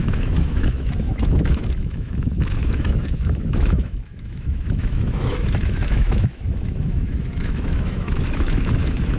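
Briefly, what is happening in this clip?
Mountain bike riding fast down a dirt forest trail: steady wind rush on the camera's microphone, with the tyres crunching over dirt, rocks and roots and the bike knocking and rattling over the bumps.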